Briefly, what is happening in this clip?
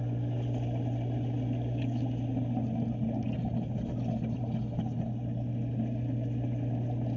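Underwater wet stick-welding arc: a steady crackling, bubbling rush heard through the water, over a constant low hum.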